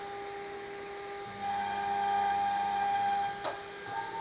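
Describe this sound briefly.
The spindle of an all-in-one gantry wood-processing machine runs with a steady whine while boring 10 mm-deep holes in a wooden panel.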